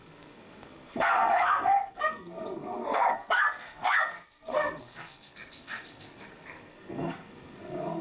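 Two miniature schnauzers barking high-pitched, in a loud cluster of sharp barks about a second in, then single barks spaced out. Near the end a lower, steadier grumbling growl.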